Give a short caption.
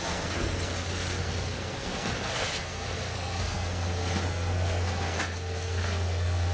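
Concrete boom pump truck running at a steady low drone as it pushes concrete through the line, with scattered knocks and clacks from the pumping.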